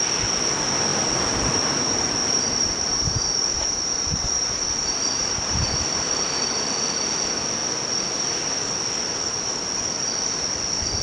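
A steady high-pitched chorus of night insects, with a second, fainter trill coming and going just below it, over a faint background hiss.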